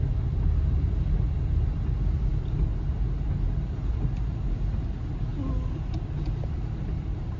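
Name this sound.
vehicle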